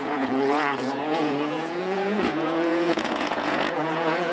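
Rally car engine revving hard on a special stage, its pitch climbing and dropping back through gear changes, with a sharp pop about two and a half seconds in.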